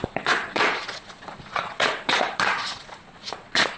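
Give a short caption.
A deck of oracle cards being shuffled by hand, the cards snapping against each other in many quick, irregular clicks.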